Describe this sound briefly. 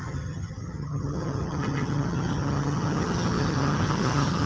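Riding in an electric tricycle's cabin: steady road and wind noise, with a low hum that slowly rises and falls in pitch.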